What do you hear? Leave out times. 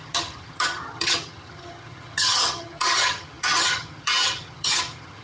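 Spoon stirring pili nuts in a cooking pot.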